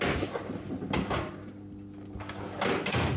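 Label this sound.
handling knocks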